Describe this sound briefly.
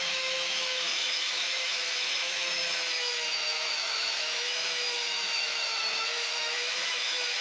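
Corded electric angle grinder with a carving disc running and grinding into wood, a steady high whine whose pitch dips slightly now and then as it bites.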